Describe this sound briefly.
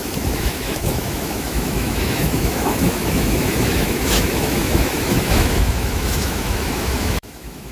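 Strong gusty wind buffeting the microphone as a dense rushing noise that surges and eases.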